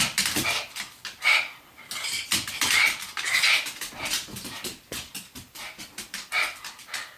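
Two small dogs at play, breathing hard in short, irregular bursts.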